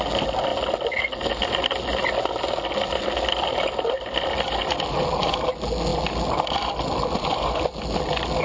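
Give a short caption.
Hand-propelled rail velocipede running along the track: the wheels rolling on the rails and the gear drive turning as the rider works the handles, heard close up from a camera mounted on the machine. A steady, unbroken running noise.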